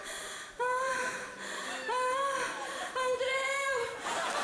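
A woman faking an orgasm with three long, high-pitched moans, each held about a second, the pitch swelling and falling. Audience applause breaks out near the end.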